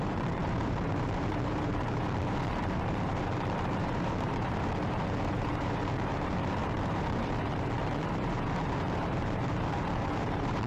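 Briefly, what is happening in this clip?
Group C V8 touring car engines idling steadily, loud and close up, without revving; the nearest is the 1984 XD Ford Falcon's own engine.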